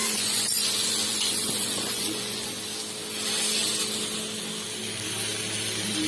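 Whole pomfret sizzling in shallow oil on a flat iron tawa, a steady frying hiss, with a couple of light metal clicks about a second in.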